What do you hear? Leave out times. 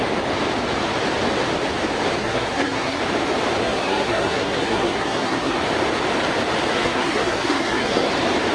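Rough ocean surf breaking on a sandy beach: a steady, even wash of noise with no breaks.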